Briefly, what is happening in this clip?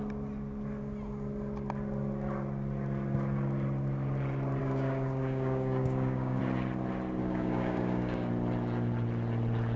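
A distant engine drone at one steady pitch with several overtones, growing gradually louder.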